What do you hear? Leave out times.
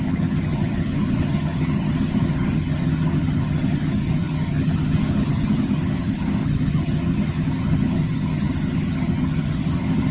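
Steady low rumble of room noise with a faint high hiss, unchanging throughout.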